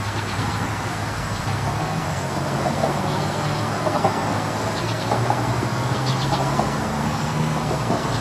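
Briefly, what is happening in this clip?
A low motor hum that shifts up and down in pitch.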